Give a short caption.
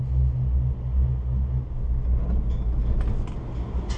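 Steady low rumble of a ride on a Doppelmayr chairlift, heard from the chair under its closed bubble hood.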